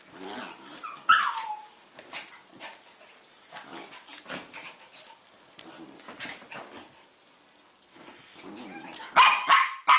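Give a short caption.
Havanese dogs play-barking as they wrestle.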